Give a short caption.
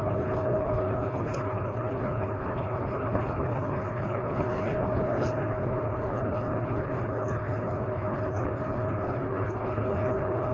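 Steady mechanical hum of a running electric motor, holding several fixed tones.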